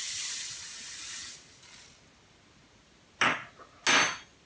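Granulated sugar sliding down a folded sheet of paper into a bottle, a steady hiss that lasts about a second and a half. Then two sharp knocks under a second apart, about three seconds in.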